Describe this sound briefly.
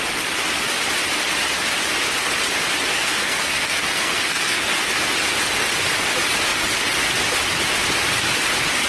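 Pea-sized hail falling steadily on a concrete patio and lawn.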